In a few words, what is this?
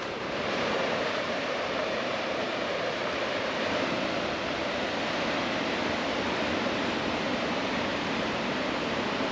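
ocean surf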